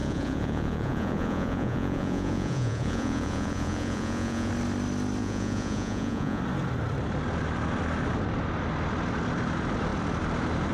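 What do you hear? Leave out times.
Go-kart engine running hard under load.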